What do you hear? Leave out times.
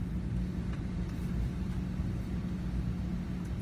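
Steady airliner cabin noise in flight.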